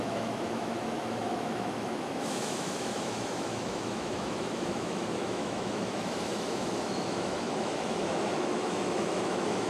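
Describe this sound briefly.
Keihan 13000-series electric train approaching the platform over a steady station hiss.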